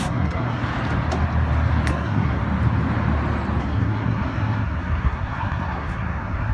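Road traffic: a passing vehicle's engine and tyre noise, a steady rushing sound that builds over the first few seconds and eases off toward the end, with a few light clicks near the start.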